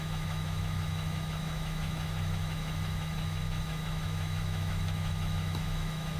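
Steady electrical hum with a hiss and a few faint, thin steady whines above it, the background noise of a computer and its recording microphone.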